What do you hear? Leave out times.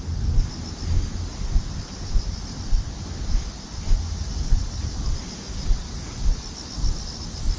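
Steady, pulsing high trill of insects such as crickets.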